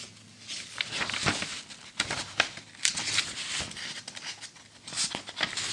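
Pages of a 1940 magazine being turned by hand: the old paper rustles and crinkles, with irregular sharp crackles as the sheets flex and flop over.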